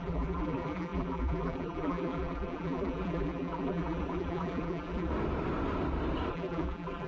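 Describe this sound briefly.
New York City subway train heard from inside a car as it pulls out of the station.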